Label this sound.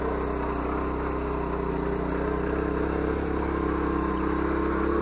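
tiller engine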